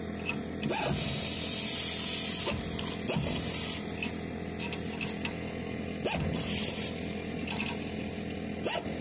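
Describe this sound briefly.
Power drill running nuts up threaded clamp bolts.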